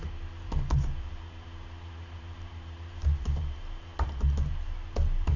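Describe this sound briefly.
Typing on a computer keyboard.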